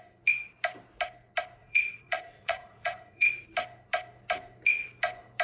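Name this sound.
metronome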